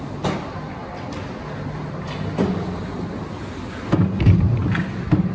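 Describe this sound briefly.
Ice hockey play: sharp clacks and knocks of sticks and puck over a steady arena noise.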